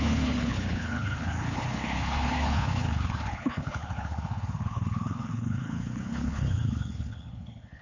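Bajaj Maxima Cargo CNG three-wheeler's single-cylinder engine pulling away with a loaded bed while running on CNG. The engine pitch dips and climbs again, there is one sharp click just under three and a half seconds in, and the engine fades near the end as the vehicle drives off.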